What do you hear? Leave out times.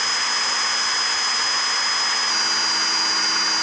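Handheld cordless drill boring a pilot hole into a broken-off steel bolt, to take a screw extractor (easy out). A few short trigger blips.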